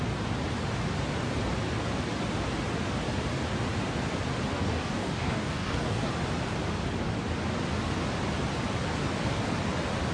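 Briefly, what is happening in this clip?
The Horseshoe Falls at Niagara, heard close up: a steady, loud rush of falling water that never lets up.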